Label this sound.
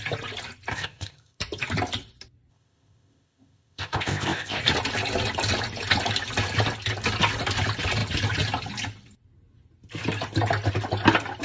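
water pouring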